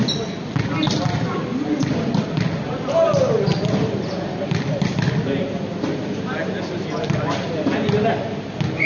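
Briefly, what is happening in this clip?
Volleyball players' voices talking and calling in an echoing sports hall, with a volleyball bouncing and knocking on the court floor in irregular thuds.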